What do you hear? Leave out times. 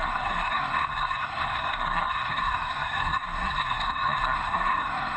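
Winged dirt-track modified race car's engine running loudly and steadily, heard from inside the open cockpit together with the rush of wind.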